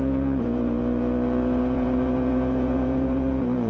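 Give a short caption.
A racing engine running hard without a break. Its pitch climbs under acceleration and drops sharply several times at gear changes or lifts off the throttle.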